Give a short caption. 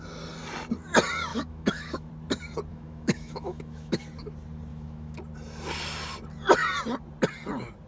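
A man coughing hard in repeated fits, with throat clearing and raspy exhales in between, from a long draw on a Delta 8/Delta 10 vape pen.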